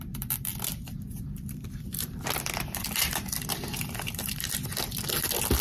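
A boxed tarot deck being unwrapped by hand: its packaging torn and crinkled, with scattered small ticks at first and busier crackling from about two seconds in.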